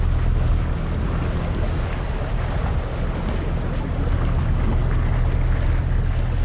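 Sailing catamaran under power: the steady low drone of its engine under wind rushing across the microphone, with water moving along the hulls.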